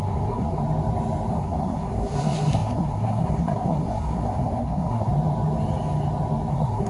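Steady low rumbling hum of background noise, with a brief faint rustle about two seconds in.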